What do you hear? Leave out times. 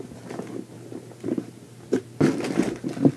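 Rummaging through a collection of small toys and squishies: irregular rustling, shuffling and small knocks as items are moved aside in a search.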